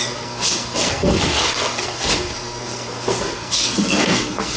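Hands working soft clay on a tabletop, smoothing and blending a coil into a joint: a series of short rubbing scrapes and light knocks, about eight in five seconds.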